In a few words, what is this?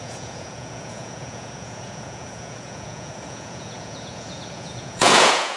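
pistol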